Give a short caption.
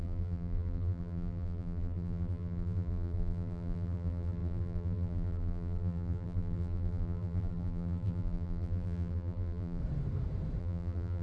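Steady low rumble of engine, tyre and wind noise heard inside the cabin of a Toyota Raize 1.2 manual compact SUV cruising in fifth gear at highway speed.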